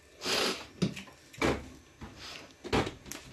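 Kitchen clatter while cooking: a short scraping hiss about half a second in, then sharp knocks of utensils or cookware, the loudest about one and a half seconds in and another about two and a half seconds in.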